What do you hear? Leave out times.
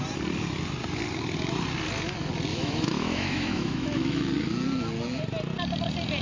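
Motocross dirt bikes racing, their engines revving up and falling back again and again as they pass, with voices over the top.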